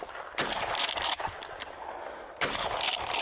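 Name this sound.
shotgun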